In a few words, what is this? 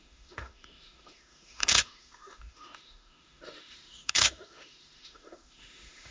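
camera shutter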